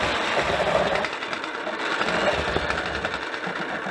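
Harbor Freight Chicago Electric 11-amp electric breaker hammer (jackhammer) running, its motor and hammer mechanism going rapidly and steadily. This is a test run: the tool now runs on its repaired carbon-brush springs.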